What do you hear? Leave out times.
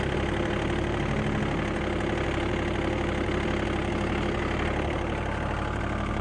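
John Deere mini tractor's diesel engine running steadily as it pulls a cultivator between rows of banana plants.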